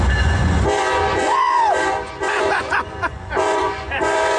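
Amtrak GE Genesis diesel locomotive sounding its multi-note horn as it arrives: a long chord about a second in, a break broken by short pieces, then another long blast near the end.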